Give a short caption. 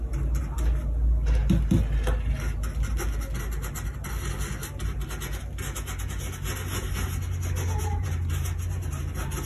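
Bristle paintbrush scratching and scrubbing oil paint onto a gessoed panel in repeated short strokes, over a low steady hum.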